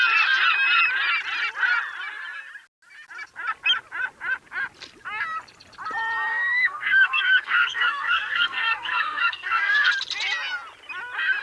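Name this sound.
birds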